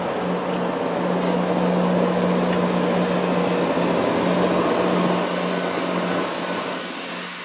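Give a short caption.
A Class 43 HST diesel power car running away into the distance.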